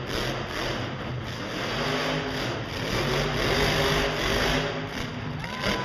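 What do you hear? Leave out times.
Grave Digger monster truck's supercharged V8 revving hard in repeated bursts, its pitch rising and falling again and again as the throttle is worked through a freestyle run.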